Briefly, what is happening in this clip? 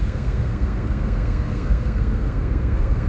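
Steady road and engine noise inside a car cruising on an open road: an even low rumble that holds level throughout.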